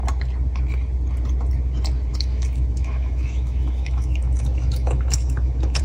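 Spider monkey chewing a mouthful of pumpkin ball mix: faint, irregular wet clicks and smacks over a low, steady hum.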